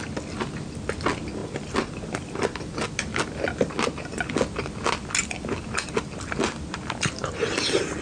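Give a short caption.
Close-up chewing of crispy fried pork: irregular sharp crunches and wet mouth clicks throughout.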